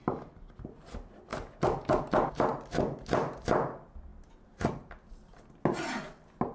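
Chef's knife slicing chili peppers thinly on a plastic cutting board: a quick run of chopping strokes, about four a second, then a few single cuts and a short scraping sound near the end.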